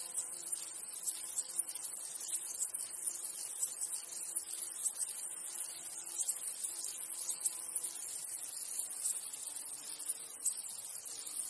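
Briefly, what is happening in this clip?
A dense chorus of insects chirring: a steady, high-pitched, rapid pulsing.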